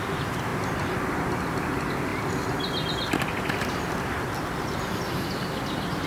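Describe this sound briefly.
Small birds chirping and singing over a steady rushing background hiss.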